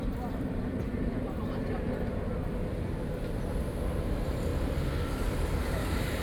Sec., Datong Rd., Xizhi Dist., New Taipei City - Bus stop